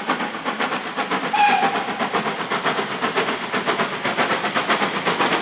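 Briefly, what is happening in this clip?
Steam locomotive approaching under load, its exhaust chuffs growing steadily louder.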